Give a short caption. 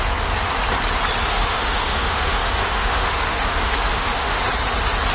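Heavy rain falling steadily on a van's roof and windows, a continuous even hiss over a deep steady rumble.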